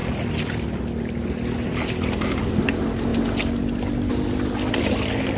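Steady low drone of a boat engine running, with wind on the microphone and a few sharp clicks scattered through.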